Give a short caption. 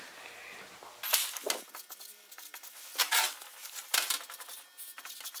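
Thin sheet-steel panels being handled, slid and set down on a workbench: irregular metallic rattling, scraping and clanking.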